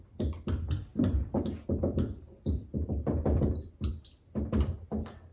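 Dry-erase marker writing on a whiteboard: a run of short, irregular strokes with a few brief high squeaks.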